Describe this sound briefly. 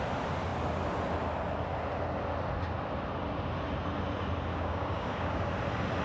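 Steady roar of multi-lane interstate traffic, cars and trucks passing below in an even rush of tyre and engine noise, with a low engine hum underneath.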